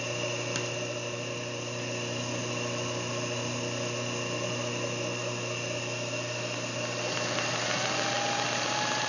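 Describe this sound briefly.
Singer 20U industrial zigzag sewing machine stitching free-motion embroidery, its motor humming steadily.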